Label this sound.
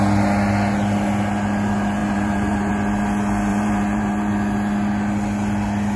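engine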